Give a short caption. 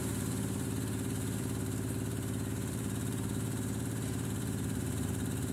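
Engine-driven grass chopper running steadily while fodder grass is fed in and chopped: a constant small-engine drone with the cutter's hum, and a few brief hissy swells.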